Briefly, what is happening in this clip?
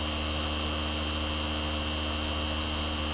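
Steady low electrical hum with a faint hiss and a few fainter steady tones above it.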